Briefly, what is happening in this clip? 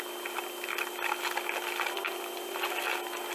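Clear plastic bag crinkling and crackling in irregular bits as a small accessory is worked out of it.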